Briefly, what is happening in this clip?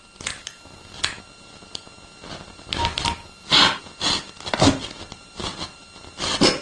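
Sparse soft clicks and a few short breathy sounds from a woman handling a mobile phone.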